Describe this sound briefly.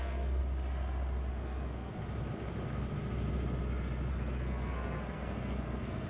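Lockheed C-130H Hercules's four Allison T56 turboprop engines at takeoff power during the takeoff roll.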